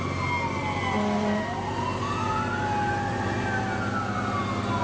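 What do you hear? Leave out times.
Fire engine driving under way, its engine running steadily.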